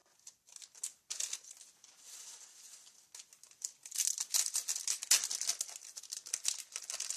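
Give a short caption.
A foil hockey-card pack being torn open and crinkled by hand.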